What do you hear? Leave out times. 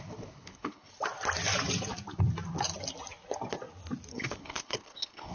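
Water dripping and sloshing inside a cave, with irregular sharp drips over low, washing water sounds.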